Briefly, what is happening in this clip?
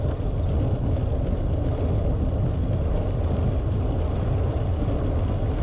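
Steady low rumble of wind buffeting the microphone of a camera on a moving bicycle, mixed with tyre noise from the path.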